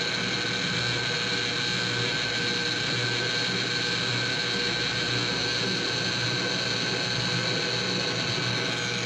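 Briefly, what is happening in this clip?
An IDL 650 valve seat and guide machine's spindle cutter is boring out the old exhaust valve seat in a cast-iron small-block Chevy 327 cylinder head, ahead of a hardened seat being fitted.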